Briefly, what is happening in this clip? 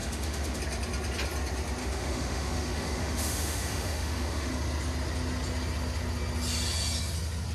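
Canadian National GE Evolution-series diesel locomotives (an ES44DC and an ES44AC) pulling a freight train slowly past.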